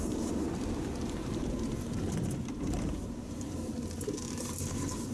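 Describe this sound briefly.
Inside a car's cabin while driving slowly: a steady low engine and road rumble, with scattered light clicks and rattles.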